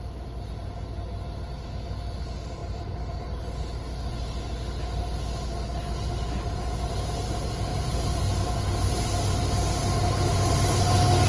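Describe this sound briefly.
CSX freight train's diesel locomotives approaching and passing directly below.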